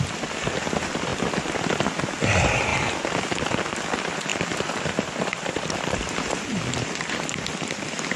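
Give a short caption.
Steady rain falling on a poncho shelter and wet leaf litter.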